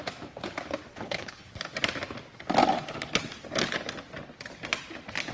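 Packaged goods and small cardboard boxes being handled and set into a wire shopping basket: irregular clicks, taps and rustles, busiest about two and a half seconds in.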